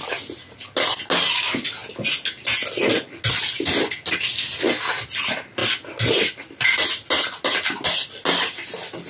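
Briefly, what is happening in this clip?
Metal forks and spoons clinking and scraping on stainless steel plates in a rapid, irregular run, with slurping and chewing of noodles.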